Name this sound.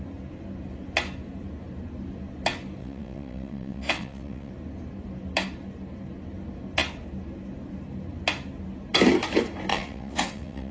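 metronome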